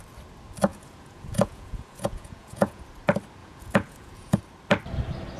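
A blade chopping down onto wood: nine sharp chops, about one every half second to second, gradually speeding up.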